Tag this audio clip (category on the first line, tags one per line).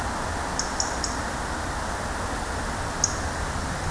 Soundscapes > Nature
nature
phenological-recording
weather-data
Dendrophone
soundscape
data-to-sound
alice-holt-forest
raspberry-pi
modified-soundscape
field-recording
sound-installation
natural-soundscape
artistic-intervention